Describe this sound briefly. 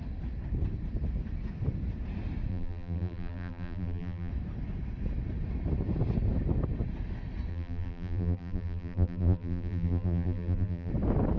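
Coal hopper cars of a Norfolk Southern freight train rolling past, a steady rumble and clatter of steel wheels on the rails, swelling louder now and then.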